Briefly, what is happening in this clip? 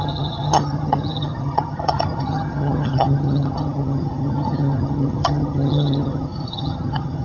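Steel scissors cutting a thick plastic bottle: a few sharp, irregular snips and clicks.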